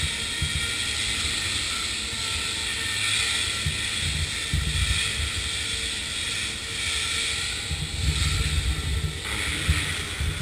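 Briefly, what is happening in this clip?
Radio-controlled model helicopter in flight: a steady high whine from its motor and rotor, with a low rumble underneath that swells and fades.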